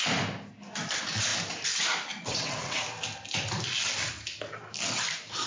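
Rustling and scraping of cardboard and plastic in irregular bursts as a washing machine's shipping carton is unpacked: the packing strap is cut with a box cutter and the box flaps are opened.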